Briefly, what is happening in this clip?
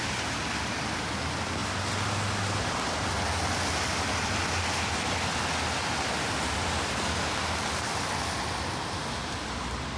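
Steady rain falling on a city street, with a low traffic rumble and a few swells of tyre hiss as cars pass on the wet road.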